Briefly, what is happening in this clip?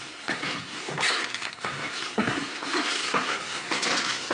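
Footsteps going down a wooden staircase.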